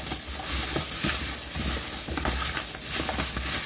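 Gloved hands mixing potato and carrot pieces with a wet spice paste in a plastic bowl: irregular soft squishing and rustling of disposable plastic gloves, over a steady low hum.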